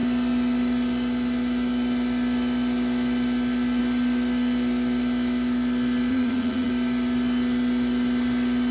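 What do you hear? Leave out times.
Groundnut husk grinder running at full speed with a loud, steady whine of one unchanging pitch, as husks are poured into its hopper and ground.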